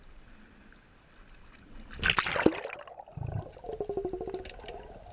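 Action camera plunging into shallow sea water: a splash and rush of water a little over one and a half seconds in, then muffled underwater sound with a bubbling gurgle.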